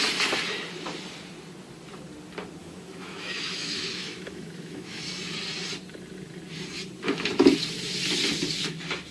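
A felt-tip marker drawing straight lines along a plastic ruler on a large paper pattern sheet: several strokes of about a second each, with the ruler shifted across the paper between them.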